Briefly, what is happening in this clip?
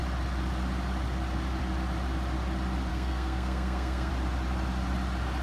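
Sewer-flushing jetter truck's engine running steadily while it powers the jetting pump, a deep drone with a faint regular pulse.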